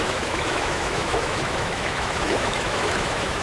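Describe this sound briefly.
Steady rushing of a shallow creek.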